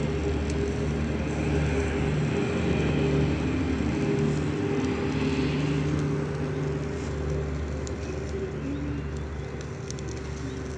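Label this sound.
motor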